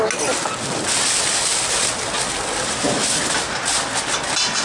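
Aluminium foil being folded over a takeaway box and crinkling, together with a plastic bag rustling: a dense, uneven crackle from about a second in, after a single sharp click near the start.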